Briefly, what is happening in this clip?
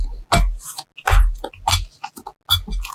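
Soft yeast dough being kneaded and rounded by hand against a glass bowl.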